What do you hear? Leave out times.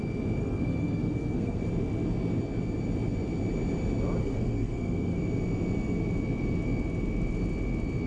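Soloviev D-30 turbofan engines of an Ilyushin Il-76 at takeoff power during the takeoff roll: a loud, steady deep rumble with a high, steady whine on top.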